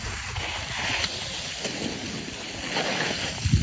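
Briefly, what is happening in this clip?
Skis sliding and scraping on packed snow during turns, with wind buffeting the phone's microphone.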